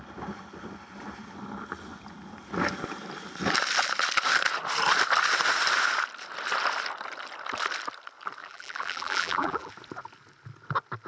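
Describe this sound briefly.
Sea water lapping and sloshing against a bodyboard close to the microphone, with small drips and ticks.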